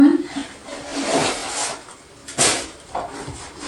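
Handling of tan leather heeled boots: a soft rustle, then one sharp knock about two seconds in, after a brief hum-like vocal sound from a woman at the start.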